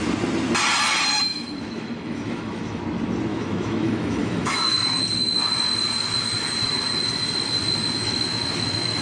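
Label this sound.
freight train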